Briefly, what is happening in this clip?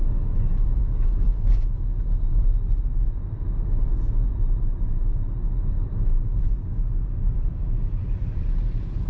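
Tyre and road rumble heard inside a Tesla Model Y's cabin as it drives. Part way through.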